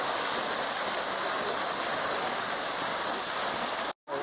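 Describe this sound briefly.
Fountain water jets splashing steadily into a garden pond, a continuous rushing hiss of falling water.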